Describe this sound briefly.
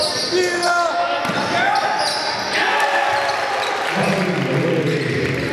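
Basketball game sound in a gymnasium: a basketball bouncing on the hardwood court, with voices in the hall.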